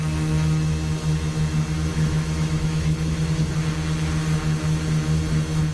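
Quadcopter's electric motors and propellers giving a steady buzz while the craft hovers in loiter, heard close up from the onboard camera.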